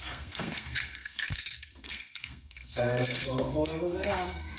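Die-cast toy cars and plastic track pieces clicking and clattering against a hard tiled floor, with several sharp clicks in the first few seconds. From about three seconds in, a voice makes a drawn-out wordless sound over it.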